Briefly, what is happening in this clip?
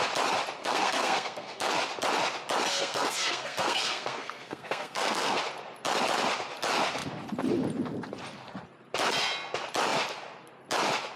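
CZ Shadow 2 9mm competition pistol fired in fast strings of shots, mostly pairs in quick succession, with short pauses between strings as the shooter moves and changes targets.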